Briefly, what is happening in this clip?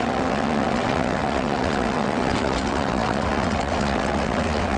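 A Jeep's engine running on the move, heard from on board, with road noise; the engine note shifts and drops several times as speed changes.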